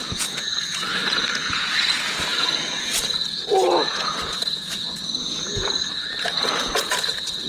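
Insects calling in a steady, high-pitched pulsing trill, with a few faint clicks and a short low sound about four seconds in.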